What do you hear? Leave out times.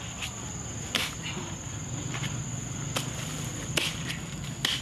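Sharp cracks and crunching of dry bamboo sheaths and leaf litter as hands break off and dig out bamboo shoots at the base of the clump, about eight separate cracks. A thin, steady high-pitched tone and a low hum run underneath.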